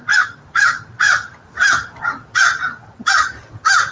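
A crow cawing, a run of about eight caws at roughly two a second.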